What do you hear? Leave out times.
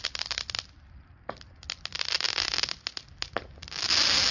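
A 200-gram consumer firework cake firing its crackling comets.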